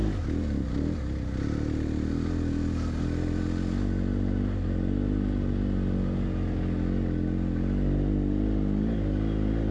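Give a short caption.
BMW GS adventure motorcycle's boxer-twin engine running on a dirt trail, its revs rising and falling with the throttle. Heard from a camera mounted on the bike, with occasional knocks from the rough ground.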